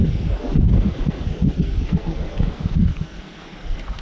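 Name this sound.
wind noise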